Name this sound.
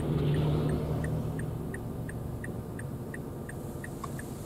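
turn signal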